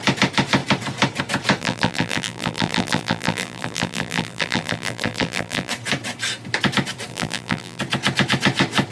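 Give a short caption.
Kitchen knife rapidly slicing cabbage thin on a plastic cutting board.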